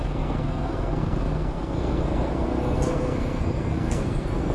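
Dirt bike engine running under way on a rocky dirt trail, heard from on the bike, with wind and trail noise; the engine note shifts about two seconds in, and a few short sharp ticks come near the end.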